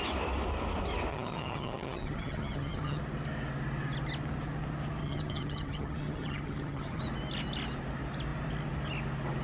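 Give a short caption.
A freight train rumbling away along the track.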